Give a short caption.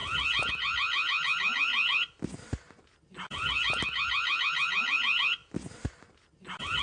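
Indoor doorbell ringing over and over.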